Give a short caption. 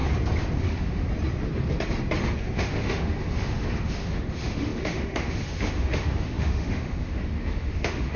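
Freight train cars rolling past: a steady low rumble of wheels on rail with frequent clacks as the wheels cross rail joints.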